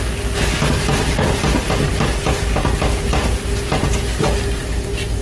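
Wooden spoon scraping and knocking around a stainless steel pan as red wine deglazes the simmering tomato and vegetable mixture, loosening the browned bits from the bottom. It comes as irregular scrapes and taps, several a second, over a faint steady hum.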